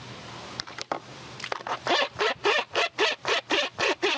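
Wet sponge brush scrubbing around a wheel's lug nuts in quick back-and-forth strokes, about four a second. The strokes start after a quieter first second and a half that holds one short click.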